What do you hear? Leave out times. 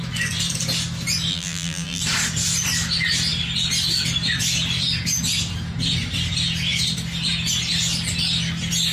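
Ducklings and young chicks peeping and cheeping without pause, many short, high calls overlapping, over a steady low hum.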